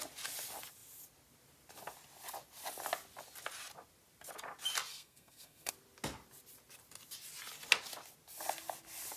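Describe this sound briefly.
Sketchbook pages being turned and handled: paper rustling and crinkling in irregular bursts, with sharp little ticks of sheets snapping over.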